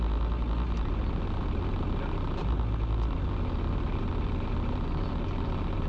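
Small fishing boat's inboard engine running steadily under way, a loud, even low note with a wash of noise above it.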